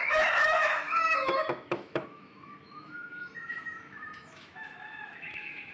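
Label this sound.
rooster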